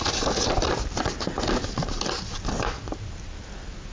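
A paper note being unfolded and handled, crinkling and rustling with small sharp crackles, going quieter about three seconds in.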